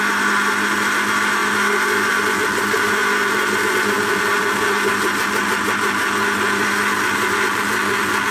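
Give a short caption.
Electric blender with a juicer jug switched on and running steadily, whipping an egg, vinegar and seasoning mixture into mayonnaise while oil is added. The motor comes on suddenly and holds an even pitch.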